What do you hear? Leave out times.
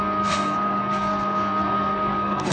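Automatic cable stripping machine at work.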